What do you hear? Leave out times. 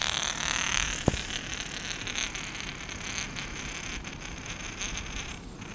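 Wooden pambaram spinning top spinning on its metal tip on floor tiles: a steady whirring scrape that gradually gets quieter.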